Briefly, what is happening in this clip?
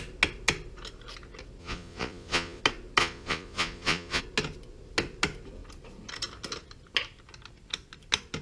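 Bicycle crank-arm puller being worked with a wrench as it draws the crank arm off the spindle.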